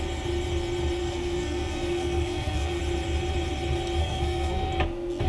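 Stepper motors of a CNC 6040 router jogging the spindle carriage along its axis, a steady whine over a low rumble. It starts with a click and stops with a click near the end.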